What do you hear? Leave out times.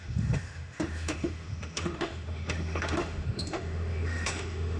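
Key and metal door lock of a wooden double door being worked open.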